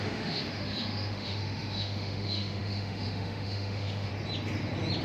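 Many young poultry chicks peeping in rapid, short, falling chirps, over a steady low hum.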